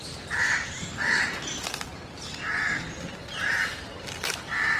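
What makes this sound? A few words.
crow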